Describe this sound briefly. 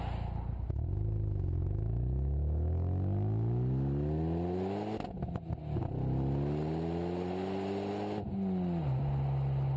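Renault Mégane RS250's turbocharged four-cylinder heard at the tailpipe through a straight 3-inch Milltek centre section and small Powerflow rear box while driving. The revs hold, fall away slowly, climb again and drop off before settling to a steady cruise, with short pops and crackles on the overrun around the gear changes.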